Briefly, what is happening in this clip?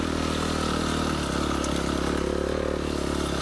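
Yamaha YFZ450R quad's single-cylinder four-stroke engine under way through an FMF exhaust with the baffle removed, loud and raw. The note rises and falls with the throttle and dips briefly now and then.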